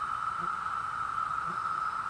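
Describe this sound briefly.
Chorus of periodical cicadas (Magicicada) droning steadily on one pitch without a break.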